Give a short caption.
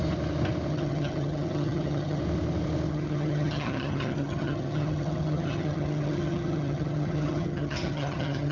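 Tracked hydraulic excavator's diesel engine running loud and steady.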